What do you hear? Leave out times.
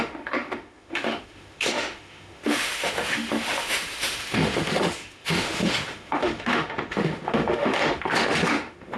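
Hard plastic parts of a Hoover Whirlwind cylinder vacuum cleaner knocking, rattling and clicking in irregular bursts as its hose and wand are handled and fitted together. The motor is not running.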